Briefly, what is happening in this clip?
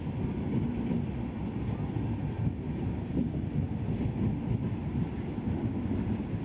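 Passenger train's LHB coaches passing at speed close by: a steady, loud rumble and clatter of wheels on the rails.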